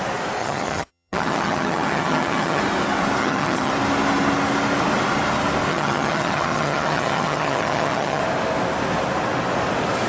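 Steady road and traffic noise heard from inside a moving car at highway speed, with a faint engine hum, broken by a brief dropout about half a second in.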